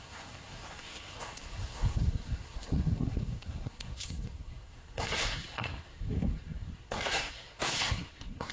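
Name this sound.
pistol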